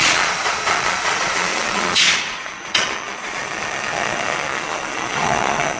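Airless paint-spraying equipment working: a hiss starts suddenly, then a short, louder, sharper hiss comes about two seconds in and another shortly after. A thin, steady high whistle joins from the second hiss onward.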